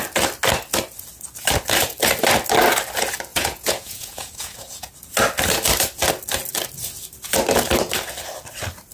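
A deck of cartomancy cards being shuffled by hand, with quick runs of papery clicks and slaps as the cards drop from one hand into the other. The shuffling comes in three runs with short pauses between them and stops about eight and a half seconds in.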